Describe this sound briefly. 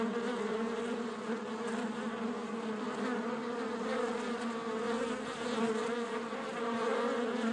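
Many honeybees buzzing together at a hive: a steady, dense hum that swells and eases a little in loudness.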